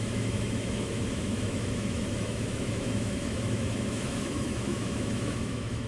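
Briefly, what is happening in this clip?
Steady rumble and low hum of a moving electric commuter train, heard from inside the carriage.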